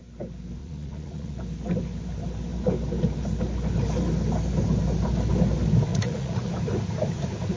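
Water lapping against the tubes of a pontoon boat, a low rumbling wash with small scattered knocks, under a deeper wind rumble on the microphone that drops away about five and a half seconds in.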